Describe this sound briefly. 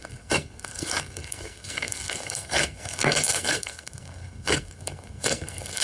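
Glossy slime with foam beads being kneaded, folded and stretched by hand: sharp sticky pops and clicks mixed with crackling, squelching stretches.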